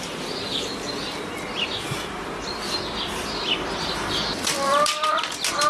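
Small birds chirping sparsely in the background. About four and a half seconds in, sharp clacks of kindling and firewood being handled at a wood stove, mixed with a few short squeaky rising sounds.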